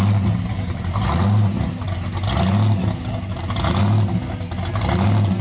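Early-1960s Chevrolet pickup's engine running as the truck pulls away, its low note swelling and easing about once a second with the throttle.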